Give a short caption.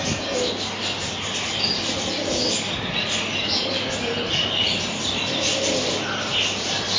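Pigeons cooing, with a few short higher chirps over a steady background noise.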